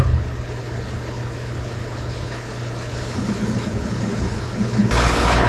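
Steady machine hum with one metal clunk about half a second in as the steel pile-repair sleeve is handled into place. Near the end it cuts to the louder, steady running of the grout pump's engine.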